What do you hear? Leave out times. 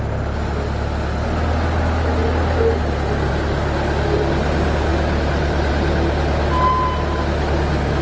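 A motor vehicle engine running steadily, its speed shifting a couple of times.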